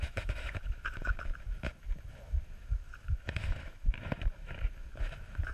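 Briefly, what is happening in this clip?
Mountain bike riding down a gravel trail, heard from a camera mounted on the bike: a constant low rumble with frequent sharp knocks and rattles as the wheels hit bumps, over a steady high buzz.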